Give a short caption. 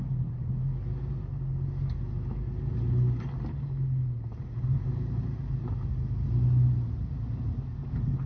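Jeep Wrangler engine running at low revs as it crawls over rocks, the hum swelling and easing with the throttle.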